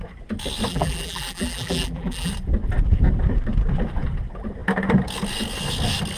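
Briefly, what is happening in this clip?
Fishing reel under load from a big hooked fish.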